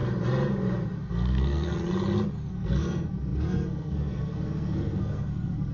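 Off-road 4x4's engine revving hard as it climbs a steep, bumpy slope, its note rising and falling unevenly with brief dips as the throttle is worked.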